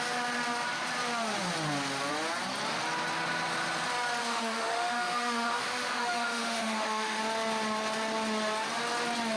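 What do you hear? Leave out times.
Claas Jaguar 970 forage harvester chopping thick grass: a loud, steady machine whine with a slowly wavering pitch over a rushing noise.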